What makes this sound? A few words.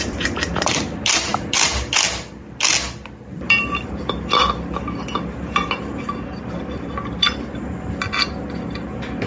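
hand tool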